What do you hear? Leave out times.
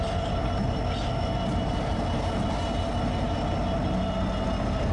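Class 66 diesel locomotive's two-stroke V12 working under power at speed alongside, a steady engine drone with a whine running through it. Heard from a car keeping pace.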